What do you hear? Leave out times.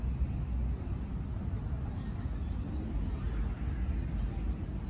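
Delta Force Mini Storm RC speedboat's 3400KV brushless electric motor whining with a hiss of spray as the boat runs past.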